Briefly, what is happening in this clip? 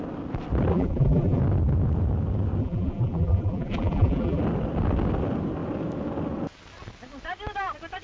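Old wartime film soundtrack of anti-aircraft gunfire and explosions during an air raid: four sudden heavy blasts with continuous rumbling between them.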